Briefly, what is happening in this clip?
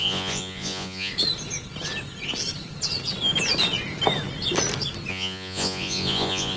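Several small birds chirping and twittering in quick, short calls throughout, over a steady low hum.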